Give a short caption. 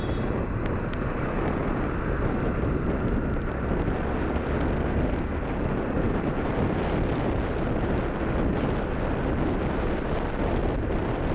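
Steady wind rush over the microphone of a motorcycle on the move, with the bike's running noise mixed in underneath.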